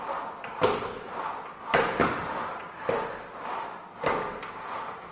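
Repeated thuds, about one a second, as a child on the sliding seat of an inclined Concept2 rowing machine pushes off with his legs, rolls up the rail and comes back down, his feet landing on a weight plate.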